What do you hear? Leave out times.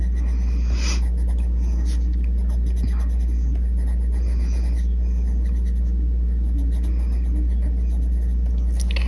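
Faber-Castell Polychromos coloured pencil scratching lightly on the paper of a colouring book in many short strokes, over a steady low hum.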